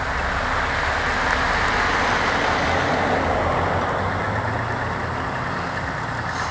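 Peterbilt truck driving, a low engine drone under steady road and wind noise that swells in the middle.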